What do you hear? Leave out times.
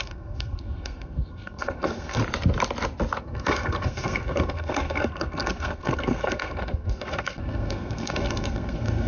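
Plastic shrink wrap and packaging crinkling under handling fingers.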